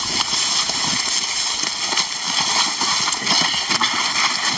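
Several people's footsteps and scuffling through dry grass while carrying a heavy load, an irregular run of knocks and rustling.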